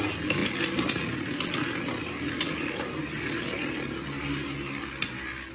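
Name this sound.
spinning top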